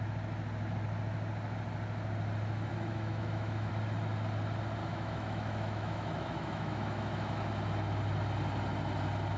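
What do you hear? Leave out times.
Heavy trailer truck's diesel engine running steadily at a low pitch while climbing a steep hill, growing gradually louder.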